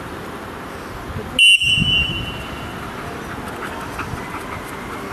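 A single short, shrill whistle blast about one and a half seconds in, lasting about a second.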